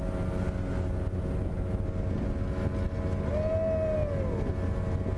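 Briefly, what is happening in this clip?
Outboard motor of a 25-foot Blue Wave bay boat running at speed under way, with wind buffeting the microphone.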